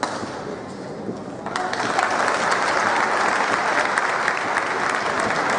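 A single racket hit on a shuttlecock, then from about two seconds in a crowd applauding and cheering as the rally ends. The applause swells and then eases off near the end.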